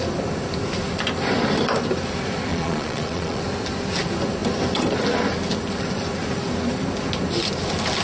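Suzumo SVR-NNY maki sushi robot running a cycle after being started, its mechanism whirring steadily as it forms and delivers a sheet of rice. A sharp clack comes about two seconds in and another about five seconds in.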